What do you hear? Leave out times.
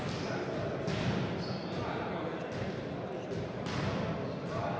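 Volleyball thuds echoing in a large sports hall: a run of ball impacts under players' voices, a quieter lull.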